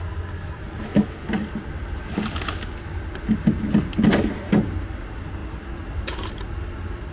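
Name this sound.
snack bag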